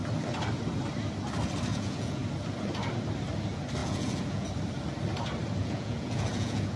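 Automatic folder gluer and stitcher machine running steadily, with a regular burst of noise about once a second as it cycles.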